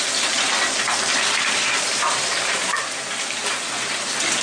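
Deep-fryer oil at about 350°F sizzling steadily, with a few light clicks; the sharpest comes about three seconds in.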